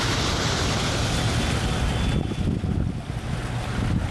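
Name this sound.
waves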